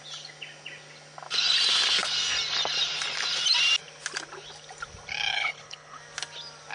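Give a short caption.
Black cockatoo calling.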